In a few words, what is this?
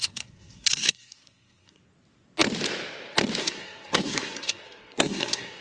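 shotgun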